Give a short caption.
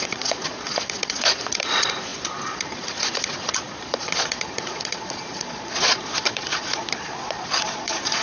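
Knife cutting through a crisp, pan-fried croque-monsieur toast on a plate: an irregular run of crackly crunches and scrapes.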